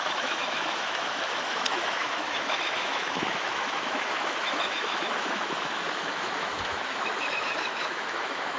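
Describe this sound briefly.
Shallow floodwater rushing in a sheet over muddy ground: a steady, unbroken wash. Faint, short, high chirping calls come through now and then.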